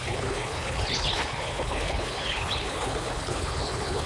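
Shallow rocky creek running over riffles: a steady rush of flowing water.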